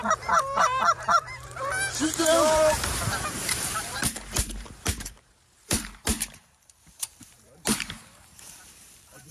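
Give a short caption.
Canada geese honking, many short honks in quick succession from flocks overhead.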